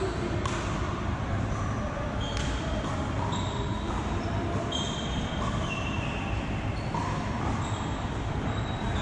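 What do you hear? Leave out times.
Pickleball paddles striking the hard plastic ball: sharp pops at irregular intervals from this and neighbouring courts in a large arena hall, over a steady low rumble.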